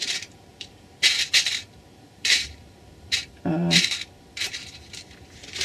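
Small metal eyelets clicking and rattling against a clear plastic compartment box as fingers pick through them, in about six short bursts with quiet gaps between.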